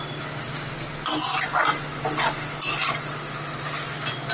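Metal spatula stirring and scraping grated ash gourd and coconut around an aluminium kadai: a handful of short scrapes in the middle, then a few light clicks near the end, over a steady low hum.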